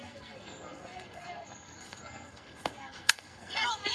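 Background chatter from spectators, then a sharp crack of a softball bat hitting the pitched ball a little over three seconds in, just after a smaller click. Spectators break into loud cheering and shouting right after the hit, near the end.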